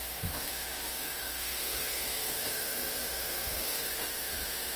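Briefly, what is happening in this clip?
Electric dog grooming clippers running steadily: a constant buzzing hum.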